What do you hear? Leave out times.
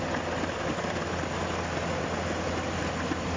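Kubota rice combine harvester's diesel engine running under load in deep mud.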